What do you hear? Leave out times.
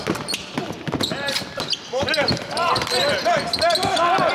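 Basketball practice: a ball bouncing on the court with many quick sharp knocks, mixed with players shouting and calling out.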